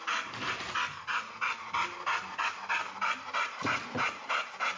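American bully dog panting hard with his tongue out, quick even breaths at about three a second: out of breath after playing fetch.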